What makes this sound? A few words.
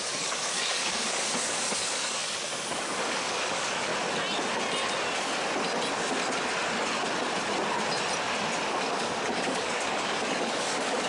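steam train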